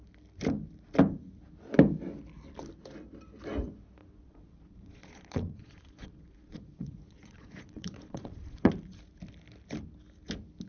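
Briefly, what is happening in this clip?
Glossy slime being squeezed, stretched and folded by hand, giving irregular wet clicks, pops and squelches.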